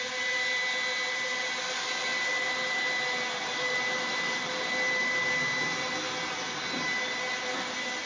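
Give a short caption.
Walkera QR Ladybird micro quadcopter's four small electric motors and propellers whirring in flight.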